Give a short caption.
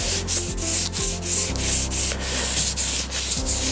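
Plastic fondant smoothers rubbing back and forth over the fondant on a cake: a continuous run of quick rubbing strokes as the top edge is smoothed and pulled up sharp.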